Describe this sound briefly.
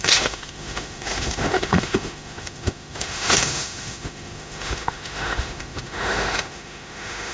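Scattered knocks and rustling.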